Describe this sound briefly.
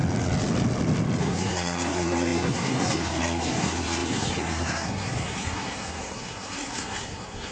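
Piper Cherokee light single-engine propeller plane climbing out at takeoff power overhead.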